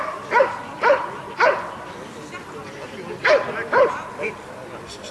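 A dog barking at the helper: four sharp barks about half a second apart, a pause, then three more.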